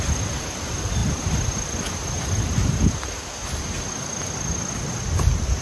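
Steady high-pitched trill of insects in the woods, under low irregular thuds and rumble from walking and carrying the microphone, with one sharper thump about three seconds in.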